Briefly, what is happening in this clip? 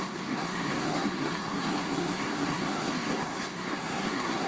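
Vermeer SC252 stump grinder running steadily under load, its carbide-toothed cutting wheel grinding conifer roots and soil into chips. The engine's steady drone sits under the noise of the wheel cutting.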